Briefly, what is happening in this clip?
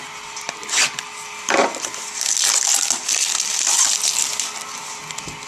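Trading-card pack being opened by hand: scattered clicks and rustles.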